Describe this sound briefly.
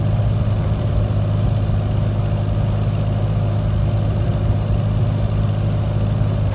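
Yanmar Super ViO20 mini excavator's diesel engine running steadily while the boom and arm are worked.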